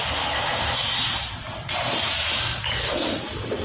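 Close-up chewing and wet mouth sounds of eating chewy watermelon jelly pudding, with two sharp clicks about a second apart near the middle.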